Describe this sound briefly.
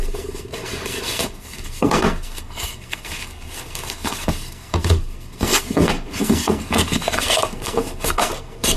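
A trading-card box being unwrapped and opened by hand: wrapping tearing and crinkling in several stretches, with scattered sharp taps and clicks from the cardboard box and cards being handled.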